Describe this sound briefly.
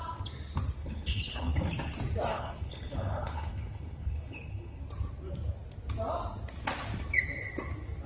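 Badminton rackets striking a shuttlecock: sharp hits at irregular intervals, echoing in a large hall, over a low steady hum and people's voices.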